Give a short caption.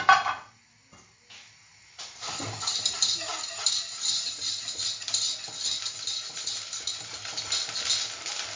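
A loud clank as a frying pan is set down on the hob.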